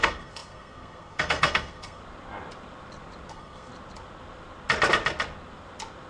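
A kitchen utensil clicking rapidly against a bowl in four short bursts, as in whisking or stirring a mixture.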